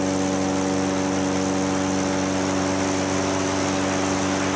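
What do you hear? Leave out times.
Light aircraft's propeller engine idling steadily just after starting.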